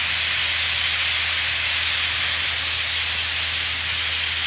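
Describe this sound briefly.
Dense, steady, hiss-like din of chatter from a very large flock of European starlings passing overhead and settling in nearby trees, with no single call standing out.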